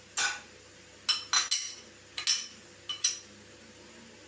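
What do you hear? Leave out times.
A bowl knocked against the rim of a frying pan as chopped onions are tipped in.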